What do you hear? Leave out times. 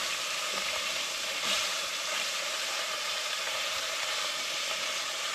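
Fish (biquara) frying in hot oil in a pan.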